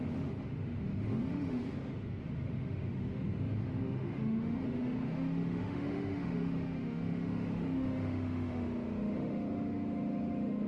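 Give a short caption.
427 cubic-inch small-block Ford V8 with a hydraulic roller camshaft and Holley Terminator X fuel injection running under load on an engine dynamometer. A few quick revs come first.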